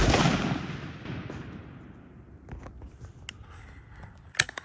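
A single shot from a single-shot 20-gauge Stevens shotgun: one sharp blast whose echo dies away over about two seconds. A few faint clicks follow near the end.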